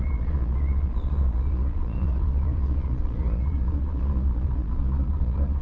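A Dutch barge's engine running steadily, a deep, even hum.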